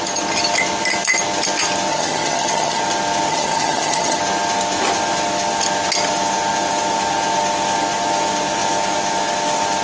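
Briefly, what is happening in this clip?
Steady hum of a running workshop machine, with a few sharp metallic clicks and taps as a steel bolt is pushed into the lathe chuck and clamped.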